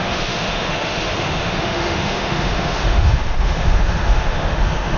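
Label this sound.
farm machinery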